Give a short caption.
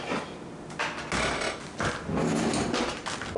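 Kitchen handling noise: several sharp knocks and clatters.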